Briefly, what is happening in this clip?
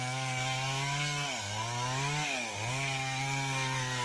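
Two-stroke chainsaw running at high revs while cutting through a thick tree trunk.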